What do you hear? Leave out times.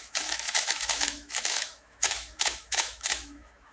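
VanDyke 3x3 speed cube's plastic layers being turned by hand, clacking with each turn.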